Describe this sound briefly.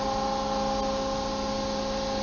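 Steady machine hum from a CNC tube bender's hydraulic power unit running, several steady tones over an even hiss.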